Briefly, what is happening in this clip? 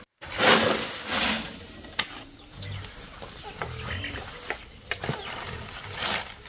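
Fresh palm fronds rustling and crackling as they are handled, with a longer steady swishing as a bundle of fronds is moved and dragged over grass.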